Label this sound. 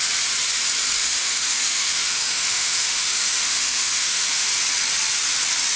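power tool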